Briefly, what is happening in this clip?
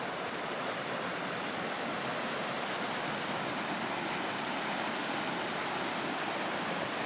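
Rushing mountain stream cascading over rocks and small waterfalls, a steady noise of water.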